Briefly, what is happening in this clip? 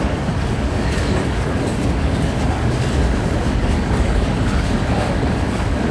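Freight train boxcars rolling past at close range: a steady, loud rumble of steel wheels on rail, with repeated clicking as the wheels pass over rail joints.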